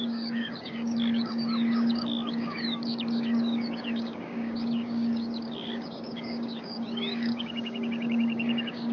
Orford Ness National Trust nature reserve, Suffolk. - Bomb-Ballistics building
Skylark recorded through steel railings resonating in the wind recorded with Sound Devices702/MKH50.